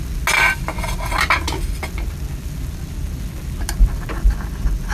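A thin metal skewer clinking and scraping against a metal bandros pancake mold as the cooked cakes are prised out of their cups. There is a sharp clatter about half a second in, a quick run of clicks soon after, and a few scattered clicks near the end.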